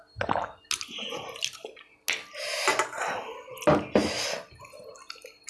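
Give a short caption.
Close-up eating sounds: fingers squelching and mixing rice with sour dal on a steel plate, with wet clicks, lip smacks and chewing.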